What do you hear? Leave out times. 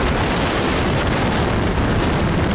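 70 hp outboard motor driving a small boat at speed, largely buried under loud, steady wind noise on the microphone.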